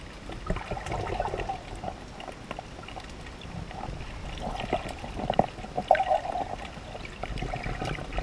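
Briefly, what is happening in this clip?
Underwater water noise picked up by a submerged camera: a low, muffled wash with scattered faint clicks.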